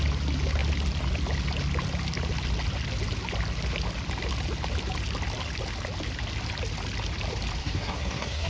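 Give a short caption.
Running water rushing steadily, with a low rumble underneath and fine splashy ticks throughout.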